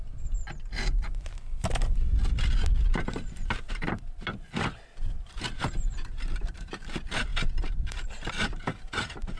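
Clay roof tiles clinking and scraping against each other and the metal roof hook as a tile is handled and worked into place: a run of irregular sharp clicks and knocks.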